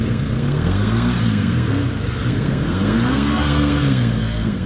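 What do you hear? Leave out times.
Dirt bike engines running in a shallow creek crossing.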